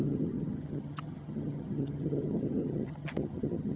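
Wind buffeting the camera microphone: an uneven, gusting low rumble.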